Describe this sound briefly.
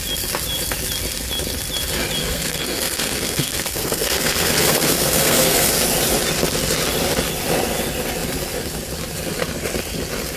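Tomahawk steak sizzling on the grate of a cast-iron charcoal grill.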